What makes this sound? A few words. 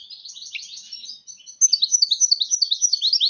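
goldfinch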